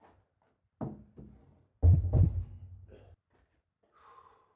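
Long wooden beam knocking and bumping as it is hauled up the tower shaft: a single knock about a second in, then a louder cluster of heavy thuds about two seconds in.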